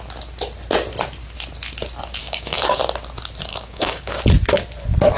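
Plastic wrap on a small cardboard blind box crinkling and tearing as fingernails pick at it, in scattered crackles and clicks, with a couple of low thumps from handling the box about four and four and a half seconds in.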